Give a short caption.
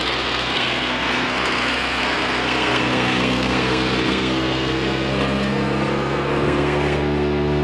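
Brush chipper running while a grapple feeds it a load of spruce brush. The engine runs steadily.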